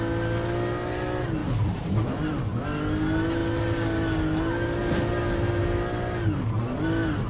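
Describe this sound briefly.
BMW M3X rally car's engine heard from inside the cockpit, held at high revs under full throttle.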